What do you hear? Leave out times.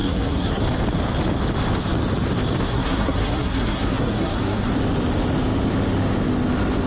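Racing go-kart engine running hard, its pitch rising and falling as the driver works through the laps, over heavy wind rush on the onboard microphone.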